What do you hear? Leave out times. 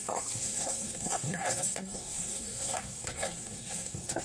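Onions, green chillies and leaves sizzling as they fry in hot oil in a pot, stirred with a ladle that clicks and scrapes against the pot again and again.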